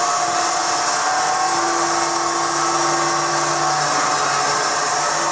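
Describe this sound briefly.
Horizontal band sawmill running: a loud, steady hiss with faint humming tones underneath.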